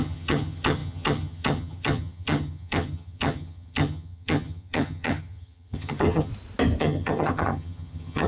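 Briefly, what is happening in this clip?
Repeated blows of a tool on wood.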